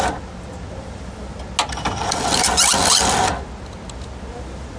Sound effects > Other mechanisms, engines, machines
All sounds associated with a 35mm plastic microfilm scanner being loaded with microfilm, cranked, fast-forwarded and rewound. Actual research of vintage newspapers at a local library being performed for the recording.
35mm, archive, microscopic, screen, library, plastic, newspapers, light, microfilm, collection, documents, film, records, reading, scanner, images, optical, research, enlarge, books, reader